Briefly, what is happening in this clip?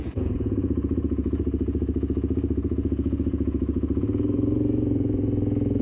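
A 400 cc sport quad's engine running as the ATV is ridden, its note dipping and rising a few times with the throttle.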